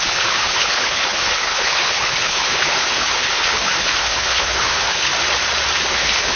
Lisbon, Portugal - Luminous Fountain, Lisbon
Luminous Fountain in Alameda, Lisbon. Recorded at night.
Zoom H6